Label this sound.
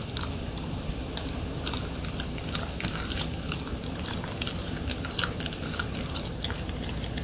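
dog chewing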